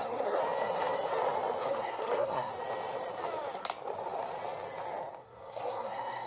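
Plastic toy fire truck's wheels rolling on a hard floor as it is pushed by hand, a steady rolling noise with a sharp click about four seconds in and a brief drop about five and a half seconds in.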